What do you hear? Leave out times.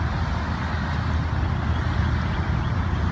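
Cars driving slowly past one after another in a line of traffic: a steady rumble of engines and tyres.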